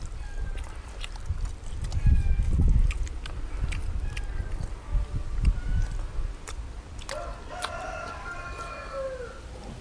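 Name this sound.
rooster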